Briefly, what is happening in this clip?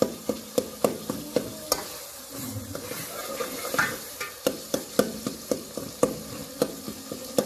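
Tomatoes and onions sizzling in a metal pot while a metal spoon stirs them, scraping and knocking against the pot's sides.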